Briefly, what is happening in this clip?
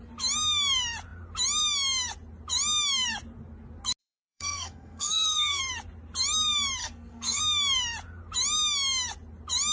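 Cat meowing.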